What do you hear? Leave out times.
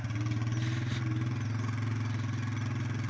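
Motorcycle engine running steadily at low speed: a low, even hum with a fast regular pulse.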